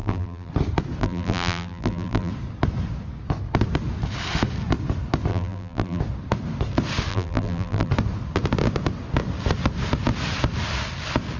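Aerial fireworks shells bursting in a continuous barrage: sharp bangs come in quick succession, several a second at times, with spells of crackling from the bursts.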